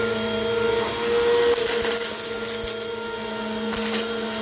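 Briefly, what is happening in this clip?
Bissell PowerForce Compact upright vacuum cleaner running on carpet: a steady motor hum that swells and dips as it is pushed back and forth, with scattered sharp crunches and clicks as small bits of debris are sucked up.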